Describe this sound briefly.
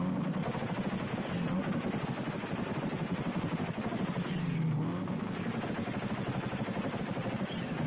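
Car engine held on a two-step launch rev limiter, its exhaust popping and banging in a rapid, continuous machine-gun-like rattle.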